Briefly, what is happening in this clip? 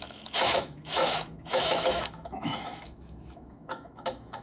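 Scattered clicks and taps of small screws and metal parts being handled.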